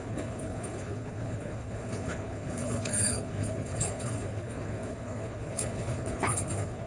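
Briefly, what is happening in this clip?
Scattered small clicks and clinks of eating by hand off a stainless steel plate.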